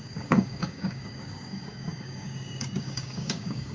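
Thin iron wire being twisted by hand through a plastic bucket lid: a few scattered small clicks and ticks of wire against plastic, over a low steady hum.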